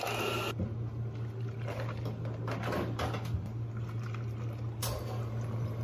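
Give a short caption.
Ice cubes clattering into clear plastic cups in two bursts, with the odd sharp knock of cups and tools set down on the counter, over a steady low hum of cafe equipment.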